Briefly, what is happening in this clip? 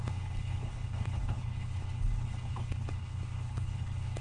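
Steady electrical mains hum on the recording: a low hum with a thin high whine above it, broken by a few faint clicks.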